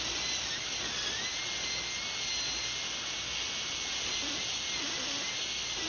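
High-speed dental handpiece with a carbide bur whining steadily as it cuts depth grooves into a plastic typodont molar. Its high pitch dips briefly several times as the bur bears on the tooth.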